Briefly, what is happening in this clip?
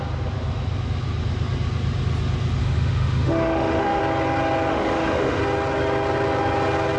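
Air horn on the lead GE ES44AC of an approaching freight train sounding the grade-crossing signal.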